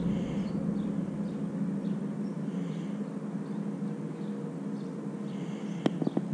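A steady low hum that fades slightly and comes back stronger near the end, with a few sharp clicks about five and a half seconds in.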